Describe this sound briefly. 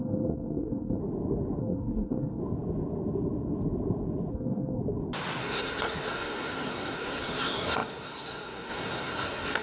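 Muffled rushing of stream water heard with the camera underwater.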